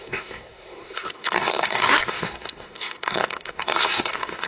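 Handling noise from a dashcam being taken down and held: irregular rustling and scraping against the microphone, with scattered clicks, loudest about two seconds in.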